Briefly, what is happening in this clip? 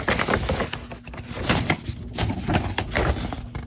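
Rustling and irregular light clicks and knocks of a craft kit's contents being handled and unpacked by hand.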